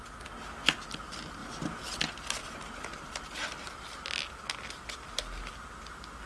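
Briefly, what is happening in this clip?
A sheet of origami paper being folded and creased by hand: crackling rustles and short scratches of the paper.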